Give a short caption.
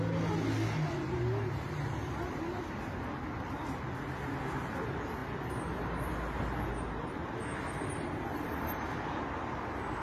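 Outdoor street ambience: a steady wash of road traffic noise.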